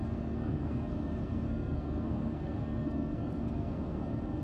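Boeing 737-800's CFM56-7B turbofan engine at climb power, heard from inside the cabin near the wing: a loud, steady drone with a low hum.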